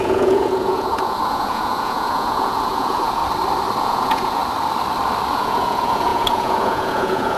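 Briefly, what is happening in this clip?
Small live-steam garden railway locomotives running on their track.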